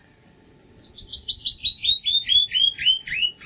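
A bird singing a long, loud run of about two dozen chirps, each sliding downward, the whole run falling steadily in pitch at about six notes a second.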